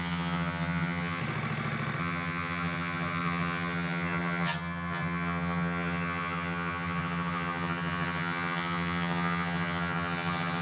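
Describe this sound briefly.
The twin-cylinder Vanguard gas engine of a Grillo G131 walk-behind tractor running steadily.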